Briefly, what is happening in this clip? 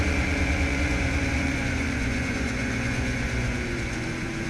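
Rans S12 ultralight's engine and propeller droning steadily in flight.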